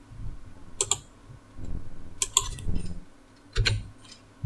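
A few sharp clicks of a computer mouse and keyboard: one about a second in, a close pair in the middle and another near the end, with faint low thuds between them.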